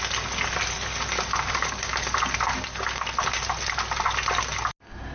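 Marinated chicken pieces deep-frying in hot oil in a kadhai, sizzling and crackling with many small pops; the sound cuts off abruptly near the end.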